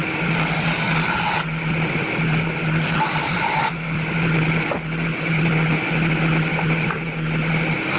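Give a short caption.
Jointer running with a steady motor hum while branch halves are pushed over the spinning cutterhead again and again.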